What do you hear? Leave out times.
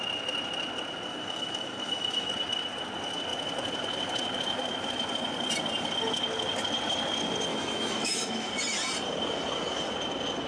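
A pair of English Electric diesel locomotives, a Class 40 and a Class 37, running past at low speed.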